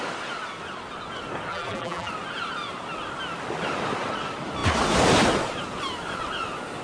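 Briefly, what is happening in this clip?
Ocean surf washing steadily.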